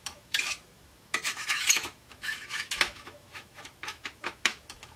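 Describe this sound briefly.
Screwdriver turning the sprung captive screws of a 2010 Mac Pro's CPU heatsink, loosening them a little at a time: irregular short bursts of metallic scraping and clicking.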